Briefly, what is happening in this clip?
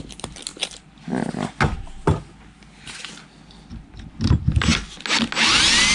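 Cordless drill boring a hole through a metal shaft clamped in a vise: a few handling clicks.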